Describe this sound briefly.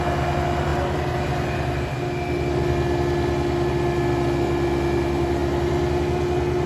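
John Deere 755 compact tractor's three-cylinder diesel engine running steadily under the seat while mowing.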